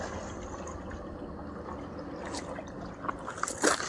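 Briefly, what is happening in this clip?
Small waves lapping and splashing against a gravel riverbank in irregular surges.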